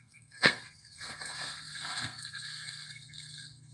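Two dogs nosing and pawing through loose straw while hunting for a hidden rat: a dry, uneven rustling with small scuffs and snuffles.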